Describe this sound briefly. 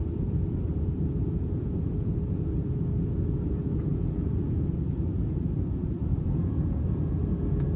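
Steady in-cabin rumble of an Airbus A321-231 airliner in flight on its descent, made by airflow and its IAE V2500 turbofan engines, with a steady low hum running through it.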